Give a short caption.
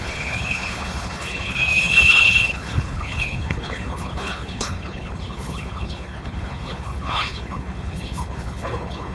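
Hens clucking in short pitched calls.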